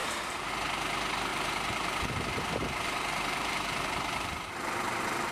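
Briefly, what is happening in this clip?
A vehicle engine idling steadily.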